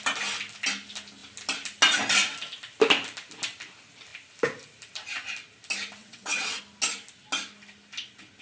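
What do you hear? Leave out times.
Metal spatula scraping and clinking against a metal kadai while stirring whole spices frying in hot mustard oil, with a light sizzle underneath.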